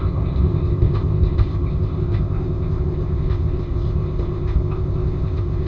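A deadrise workboat's engine running steadily, with a continuous low drone and a steady hum.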